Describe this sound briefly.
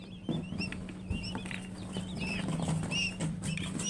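Newly hatched quail chicks peeping: many short, high chirps in quick succession, over a faint steady low hum.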